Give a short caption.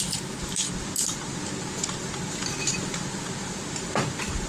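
Scattered sharp clicks and clinks of metal and plastic parts as a table fan's motor is handled and fitted onto its plastic neck and arm.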